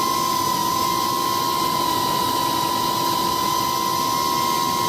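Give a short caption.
Brushless motors and propellers of a 3-inch micro FPV quadcopter holding a hover on a test flight of a new PID tune: a steady, even whine whose pitch wavers only slightly.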